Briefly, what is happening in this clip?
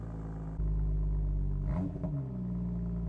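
BMW M440i's B58 turbocharged straight-six through a GRAIL aftermarket exhaust silencer with the exhaust flaps open, idling at standstill with about eight short throttle blips in which the revs rise and fall quickly.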